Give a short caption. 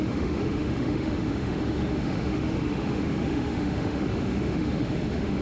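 Steady cabin noise inside a Boeing 757-300 on final approach: the turbofan engines and the rush of air over the fuselage, heard as an even, low rumble from a seat over the wing.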